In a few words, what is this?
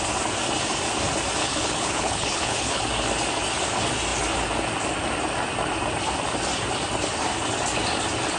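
simmering pan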